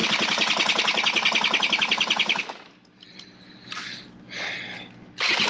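A drill spinning an old two-stroke outboard motor over in place of its broken pull starter: a fast, even chatter. It stops about two and a half seconds in, with a few knocks in the pause, and starts again near the end.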